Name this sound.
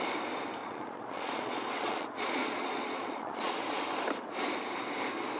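breathing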